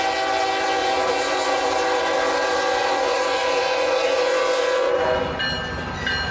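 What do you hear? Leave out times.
Diesel freight locomotive's chord air horn sounding the grade-crossing signal: two long blasts, a short one.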